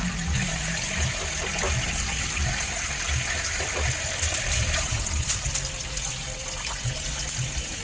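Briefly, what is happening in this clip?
Water pouring steadily from a plastic hose into a small rock-lined pool, splashing as the pool fills.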